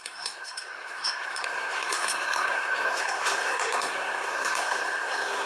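Cats crunching dry kibble, with irregular sharp clicks of teeth and kibble against the bowls, over a steady high-pitched drone. The sound fades in at the start and drops out for an instant near the end.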